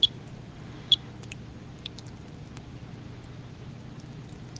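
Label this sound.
Geiger counter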